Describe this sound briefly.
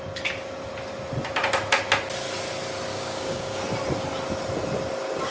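Hand tool work on wood: scattered knocks.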